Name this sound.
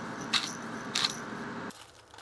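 pepper grinder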